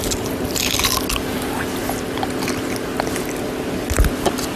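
Young Jindo dogs biting and chewing pieces of boiled pork, which they gulp down after only a bite or two. A few short scattered bites, with a cluster about a second in and again near the end.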